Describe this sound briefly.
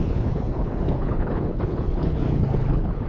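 Wind buffeting the microphone over the steady rush of a fast river.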